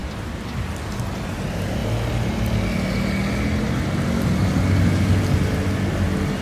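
A car passing along the street, its engine hum growing louder through the middle and fading near the end, over steady outdoor street noise.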